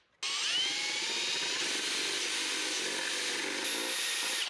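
Cordless drill with a step bit boring a hole through a plastic electrical enclosure. After a brief burst at the start, it runs steadily for about four seconds, with a rising whine as it spins up, then stops suddenly.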